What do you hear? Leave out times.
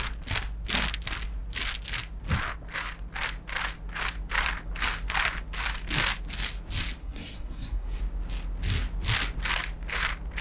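Plastic roller-ball rope massager rolled back and forth over the shoulders and neck: its spiky plastic rollers give a quick clicking rattle.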